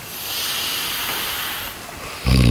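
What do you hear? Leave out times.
A man snoring while asleep on his back.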